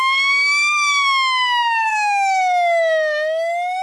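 Ambulance siren sounding a slow wail: one clear tone rising for about a second, falling for about two and a half seconds, then starting to rise again near the end.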